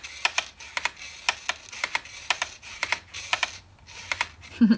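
Paper pull tab of a pop-up book being slid back and forth, its card mechanism clicking about twice a second. A brief, louder low sound comes near the end.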